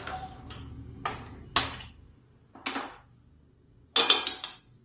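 Stainless steel pan clattering against the metal pan supports of a gas stove as it is set on the burner: several separate metallic clanks with a short ring, the loudest about two seconds in and a quick cluster about four seconds in.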